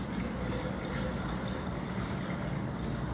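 Milk pouring from a glass bottle into a Thermomix mixing bowl, a quiet, steady trickle of liquid.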